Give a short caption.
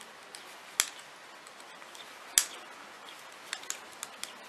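Metal circular knitting needles clicking and tapping against each other as stitches are knit, in irregular sharp clicks.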